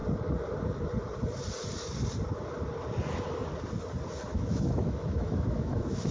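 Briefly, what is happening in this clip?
Longboard wheels rolling fast down an asphalt road, a steady loud rumble, from a Kebbek hairpin board on Paris trucks. Wind buffets the phone's microphone, with gusts coming and going.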